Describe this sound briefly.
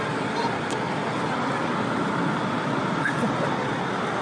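Steady background noise of a shop interior, with no clear voice or machine standing out.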